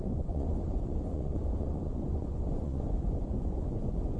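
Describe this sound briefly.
Steady low rumble of a Toyota FJ Cruiser driving along a paved road: wind buffeting the microphone over tyre and road noise, with no distinct engine note.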